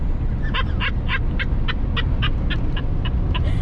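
Laughter in a quick run of about a dozen short 'ha' bursts, about four a second, over the steady low drone of a diesel camper van's engine and road noise in the cab.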